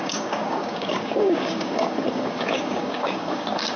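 Close-up chewing of spicy instant noodles, with irregular wet mouth clicks and smacks; the sharpest click comes about two seconds in.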